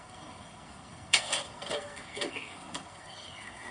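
Clothes pegs clicking and clattering: one sharp click about a second in, then a few lighter clinks. A bird chirps briefly near the end.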